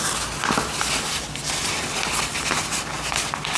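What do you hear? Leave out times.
A square sheet of origami paper being folded and creased by hand: quiet, irregular crinkles, rustles and small snaps of the paper.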